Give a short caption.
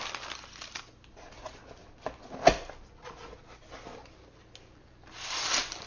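Plastic or paper packaging being crinkled and handled in irregular rustling spells, with a few sharp knocks along the way.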